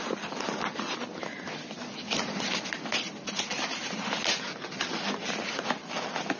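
Paper rustling and scraping as a journal card is slid into a paper envelope pocket, with scattered light crinkles and taps of paper being handled.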